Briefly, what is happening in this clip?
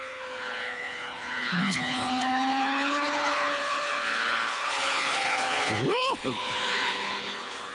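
Small propeller aircraft engine buzzing overhead.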